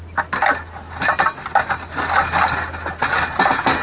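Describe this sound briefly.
Clinking and clattering of hard objects.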